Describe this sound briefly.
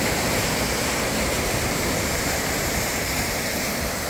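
Sea surf breaking and washing over shoreline rocks in a steady rush, with wind buffeting the microphone.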